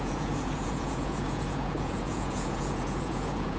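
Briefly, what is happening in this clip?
Felt-tip marker drawing on a whiteboard: faint scratchy strokes as a curly tree outline is sketched.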